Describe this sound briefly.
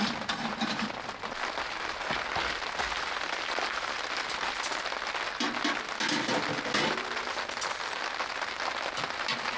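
Rain pattering steadily on the tent fabric, with sharp metal clanks and clinks as the tent stove's wire basket and grill grate are handled and set on its top.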